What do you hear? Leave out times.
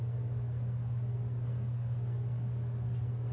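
A steady low hum at an even level, with nothing else standing out.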